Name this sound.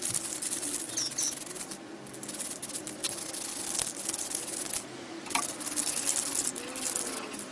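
spray can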